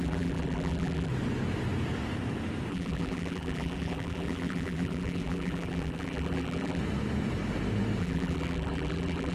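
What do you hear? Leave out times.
Steady low engine and road rumble heard from inside a passenger van riding in traffic.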